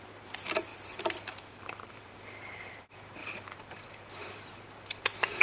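Calico cat purring close to the microphone, with scattered light clicks and taps and a quick run of sharper clicks near the end.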